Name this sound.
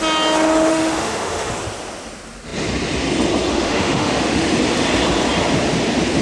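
horn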